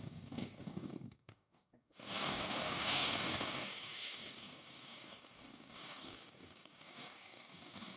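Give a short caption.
Ground fountain fireworks spraying sparks with a steady hiss.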